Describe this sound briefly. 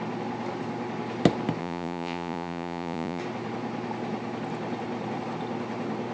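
Washing machine running: a steady droning hum with several steady tones in it. A few sharp clicks and knocks of plastic baby bottles being handled on a counter break in now and then.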